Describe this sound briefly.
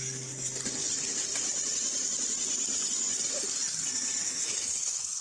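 Battery-powered toy trains running on plastic track.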